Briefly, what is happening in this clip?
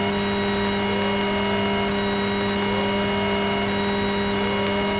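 Electrical hum and whine in a light aircraft's intercom audio: several steady tones.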